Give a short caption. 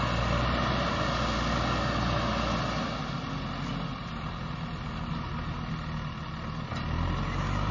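JCB 3DX backhoe loader's diesel engine running under load as the machine drives and works its front loader, the engine note dropping and rising again several times.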